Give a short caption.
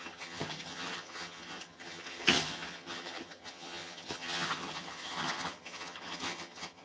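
Plastic courier mailer bag being handled and pulled open by hand: irregular crinkling and crackling, with sharp snaps of the plastic now and then.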